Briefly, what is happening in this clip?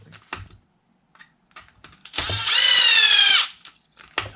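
Cordless electric screwdriver driving screws into an RC truck's plastic chassis.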